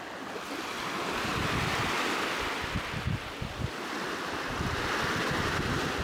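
Small waves breaking and washing up a sandy beach, the surf's hiss swelling twice as each wave comes in, with wind buffeting the microphone.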